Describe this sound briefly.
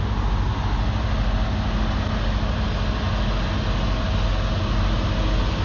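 Semi-truck diesel engine idling steadily: a low, even drone that holds without change.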